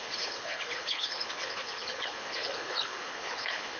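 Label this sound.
bird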